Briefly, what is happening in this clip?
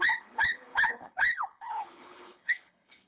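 A hunting horn blown in several long, steady notes while a dog howls along in high yowls that rise and fall over each note.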